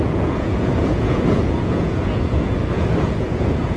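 Train running across a bridge, heard from inside the carriage: a steady low rumble of wheels and running gear.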